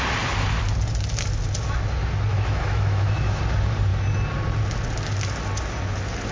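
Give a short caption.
A car driving past on a street.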